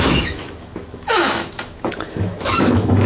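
Hotel closet doors being opened by their metal bar handles: three separate sliding, rolling movements of the doors.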